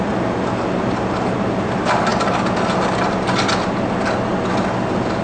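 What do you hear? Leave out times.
Ice cubes clinking against a glass jar as an iced drink is stirred with a straw.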